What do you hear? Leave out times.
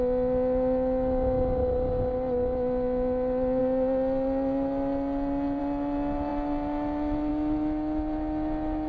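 Kawasaki Ninja ZX-25R's inline-four engine through an Akrapovic exhaust, running at high revs while riding.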